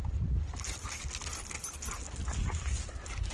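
Two dogs playing rough with each other, giving play growls.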